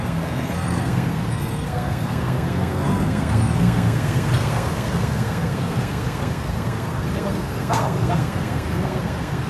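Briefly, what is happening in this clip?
Busy city street traffic: a steady rumble of cars and motorbikes passing on the road, with scattered voices of passers-by.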